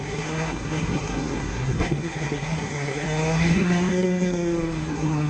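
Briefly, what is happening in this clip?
IAME KA100 100cc two-stroke kart engine at racing speed, heard onboard, climbing in pitch on the straights and dropping as the driver lifts for corners.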